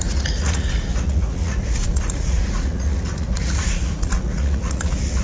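Computer mouse buttons clicking a few times, mostly in quick press-and-release pairs, over a steady low hum.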